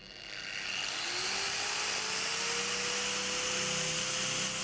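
Makita 9553B angle grinder with an add-on soft starter, switched on and spinning up gently rather than with a jolt. Motor and disc noise builds over about a second while a whine rises in pitch, then the grinder runs steady at full speed. The whine begins to drop near the end as the tool slows.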